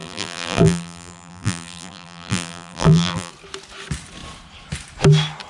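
Axe chopping into a log: three solid strikes into the wood about two seconds apart, with fainter knocks between them.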